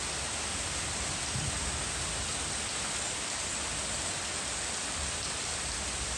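Heavy rain pouring steadily onto tree leaves and a lawn, an even, unbroken hiss.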